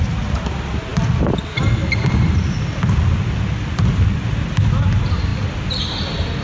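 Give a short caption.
A basketball being dribbled and bouncing on a wooden gym floor, with repeated thuds from the ball and players' feet throughout. Short high sneaker squeaks come often, and there are a couple of sharp knocks.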